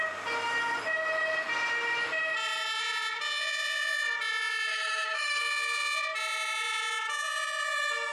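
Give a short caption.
German fire engines' two-tone sirens (Martinshorn) sounding on an emergency run, stepping back and forth between two pitches in an even rhythm.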